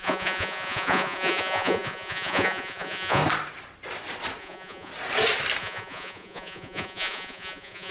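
Cardboard takeout pizza boxes being opened and shifted on a table: lids flipping open, cardboard scraping and knocking in irregular bursts.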